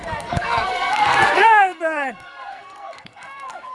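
Several spectators shouting and cheering at once, with high-pitched, overlapping voices. The shouting is loud for about two seconds, then drops to fewer, quieter calls.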